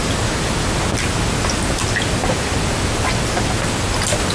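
Hands squeezing and kneading thick guar-gum gel in a plastic tub to break up clots. The sound is faint, irregular wet squelches and small clicks.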